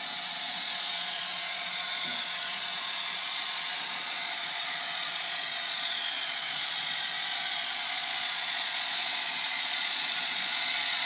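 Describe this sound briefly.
Bachmann OO-gauge Class 57 model locomotive running under DCC sound, its small onboard speaker playing a recorded Class 57 diesel engine with a steady high whine and almost no low end.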